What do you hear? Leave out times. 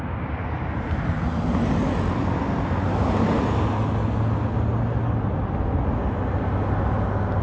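Twin-engine jet airliner on final approach, its engine noise a rushing sound that grows steadily louder as the plane nears.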